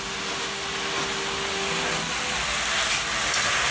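Ground meat sizzling steadily in a frying pan on a gas hob.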